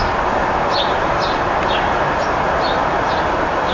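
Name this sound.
bird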